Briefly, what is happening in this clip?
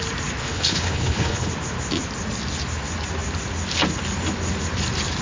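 Kittens scuffling in dry leaves and soil, with scattered small rustles and clicks, over a steady high insect drone.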